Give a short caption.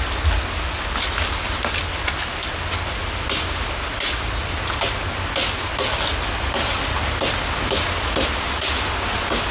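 Sharp chopping strikes on a nipa palm fruit cluster.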